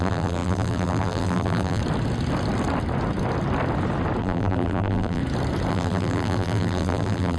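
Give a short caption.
Motorcycle engines running steadily at cruising speed in a group ride, heard from a moving motorcycle among cruiser bikes, with a steady rush of wind and road noise over them.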